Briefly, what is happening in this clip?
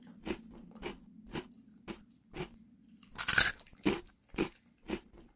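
A Maltese dog crunching raw vegetable pieces, close to the microphone.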